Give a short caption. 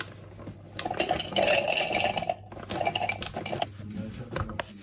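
Kitchen utensils clattering and scraping.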